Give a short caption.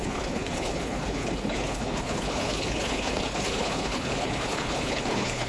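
Cabin noise of a Boeing 737-800 rolling out on the runway just after touchdown.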